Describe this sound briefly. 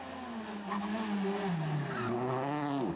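Citroën C2 rally car's engine at high revs.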